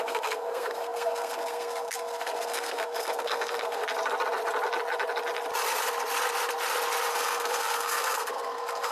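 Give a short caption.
A steady machine-like hum with scattered clicks and knocks and a few brief rustling stretches.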